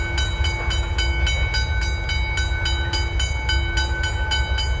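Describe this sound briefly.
Railway level crossing warning bells ringing continuously with a rapid, even repeat of ringing tones, over a steady low rumble as the grain train draws away.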